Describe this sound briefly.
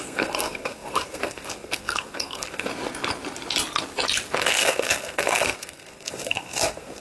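Close-miked biting and chewing of an onion bagel filled with onion cream cheese: the crisp crust crunches at each bite amid chewing.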